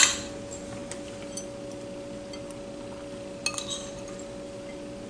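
A sharp clink of a small ceramic bowl against a glass serving bowl about a quarter second in, then a few light ticks and a brief cluster of clicks near four seconds as sliced green chillies are tipped onto a chickpea salad. A faint steady hum sits underneath.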